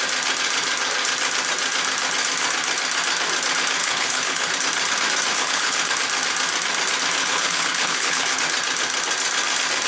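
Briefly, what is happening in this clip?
Singer 66 red eye treadle sewing machine running steadily, stitching through a quilt during free-motion quilting, with a fast, even clatter.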